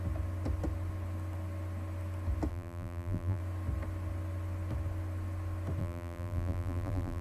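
Scattered light clicks of a computer mouse and keyboard over a steady low electrical hum.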